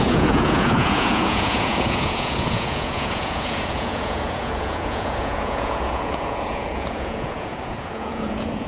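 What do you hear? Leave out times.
Road traffic on a wet road.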